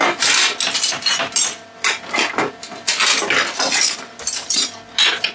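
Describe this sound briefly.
Spoon scraping and knocking around a mixing bowl in quick, irregular strokes, stirring gingerbread biscuit mix.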